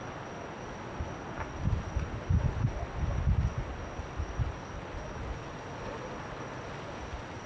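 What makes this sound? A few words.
ambient noise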